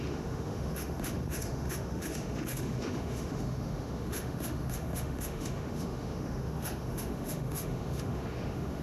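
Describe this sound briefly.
Colored pencil drawing on paper: runs of short, quick strokes, faint.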